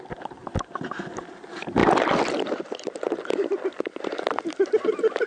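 Action-camera handling and water noise beside a kayak: repeated knocks and bumps on the camera, with water rushing over the microphone about one and a half seconds in. In the second half comes a run of short pulsing sounds, about three a second.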